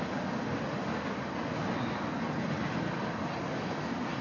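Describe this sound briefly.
Steady wind rumble on an outdoor camera microphone, level throughout.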